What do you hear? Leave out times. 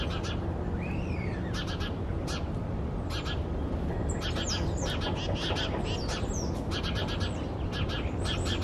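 Small songbirds chirping: many short, high chirps in quick runs.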